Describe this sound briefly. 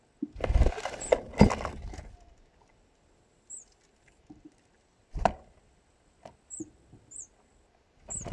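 A bird's feet and wings close to the microphone as it lands and moves about on a drinking glass and plastic tub: irregular clusters of scratches, taps and flutters. A few short, high chirps sound faintly in between.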